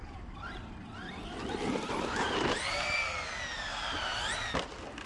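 Brushless electric motor of a 1/10 scale four-wheel-drive RC stadium truck (Arrma Vorteks 4x4 223S BLX), whining in short rising bursts, then a long whine while the truck is airborne off a jump, sagging slightly and then sweeping up sharply. It ends in a single sharp knock as the truck lands.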